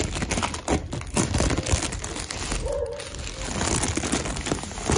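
Clear plastic shrink-wrap film being peeled off a smartphone box and crumpled in the hand: an irregular crinkling crackle.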